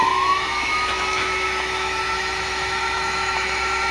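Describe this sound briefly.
Old CNC machine's coolant pump and water-cooled spindle running, heard close to the pump.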